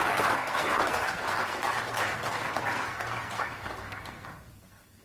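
Audience applauding, the clapping slowly dying down and then cut off after about four and a half seconds.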